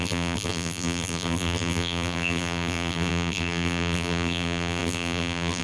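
Outdoor city-park ambience: a steady low background hum with a few short, high bird chirps and scattered faint clicks.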